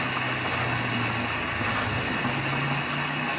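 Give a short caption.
Water and gas spraying out of an opened gas service pipe in a steady jet, as water that had got into the gas line is forced out.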